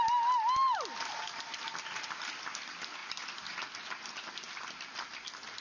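A held, wavering note with overtones slides down in pitch and stops about half a second in, followed by an audience applauding with steady clapping.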